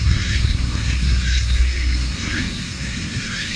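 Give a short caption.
Outdoor ambience.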